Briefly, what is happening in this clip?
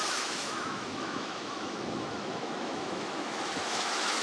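Street traffic on a slushy, snow-covered road: tyre hiss from passing cars rising and falling in several swells.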